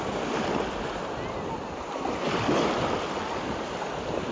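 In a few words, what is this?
ocean waves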